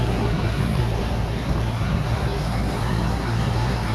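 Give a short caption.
Hitachi Zaxis 130 amphibious excavator's diesel engine running steadily with a low hum as the machine crawls on its pontoon tracks through swamp water.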